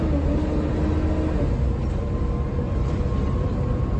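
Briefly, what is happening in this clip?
Volvo B7TL double-decker bus under way, heard from inside the lower deck: a steady engine drone and road rumble.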